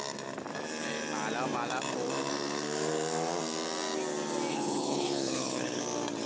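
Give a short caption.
Several 150 cc racing motorcycles running around the track, their engine notes repeatedly falling and rising in pitch as the bikes rev through the corners and go past.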